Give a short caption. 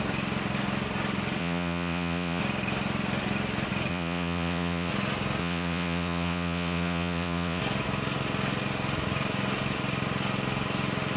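Air compressor running steadily, its motor hum under the continuous hiss of a gravity-feed spray gun spraying clear coat.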